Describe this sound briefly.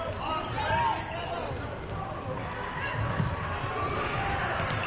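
Basketball game in a large, echoing gym: the ball bouncing on the hardwood court under a steady murmur of indistinct voices from players and spectators, with a few brief high squeaks.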